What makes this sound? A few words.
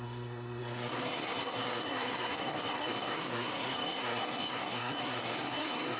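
lathe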